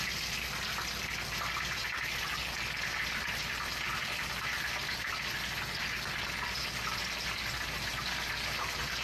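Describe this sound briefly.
Breaded cheese sizzling and crackling in hot oil in a frying pan, a steady sizzle.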